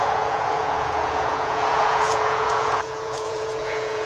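Steady background noise with a constant hum; the noise drops suddenly about three seconds in.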